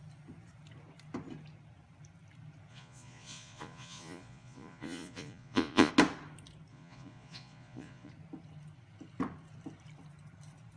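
A silicone spatula stirs chicken pieces through a wet masala in a cooking pot, with wet stirring noise and scattered knocks against the pot. The loudest strokes come about six seconds in, over a steady low hum.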